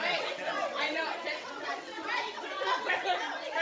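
Chatter of several young people talking over one another, no single voice clear.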